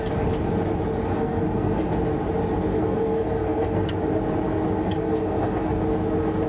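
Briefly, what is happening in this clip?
Electric locomotive running at a steady speed of about 58 km/h, heard inside the cab: a steady hum over the rumble of wheels on the track, with a few sharp clicks scattered through.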